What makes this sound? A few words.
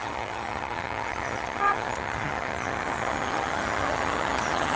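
vehicle horn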